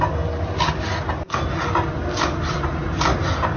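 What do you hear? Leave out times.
Chef's knife slicing through long green chillies onto a plastic cutting board.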